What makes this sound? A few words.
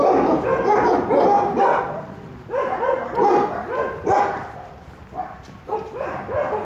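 dog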